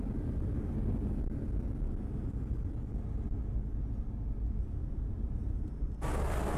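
Jet airliner cabin noise: a steady low rumble of engines and airflow. Near the end it switches abruptly to a louder, hissier rush of noise.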